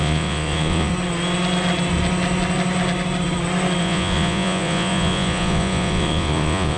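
DJI Phantom quadcopter's electric motors and propellers whirring steadily in flight, heard up close from the camera mounted on the drone. The pitch wavers briefly near the end.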